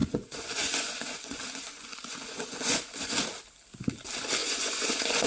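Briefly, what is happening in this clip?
Clear plastic wrapping crinkling and tearing as hands unwrap a bundle of old hardback books, in irregular bursts. A few sharp knocks of books set down on the wooden table come between.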